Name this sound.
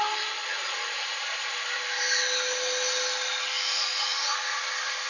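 angle grinder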